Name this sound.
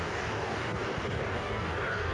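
earthmoving machinery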